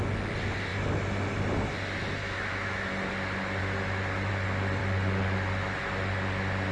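Walkera V450D03 electric RC helicopter's motor and rotor running in flight, a steady hum heard close up through a camera mounted on the helicopter.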